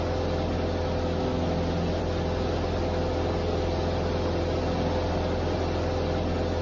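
Steady drone of a small single-engine Grumman light plane's piston engine heard in the cabin: an unchanging low hum with a faint steady whine over it.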